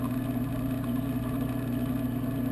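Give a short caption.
Steady low mechanical hum of the aquarium's water pumps, heard underwater through a camera's waterproof housing; it holds the same pitch and level throughout.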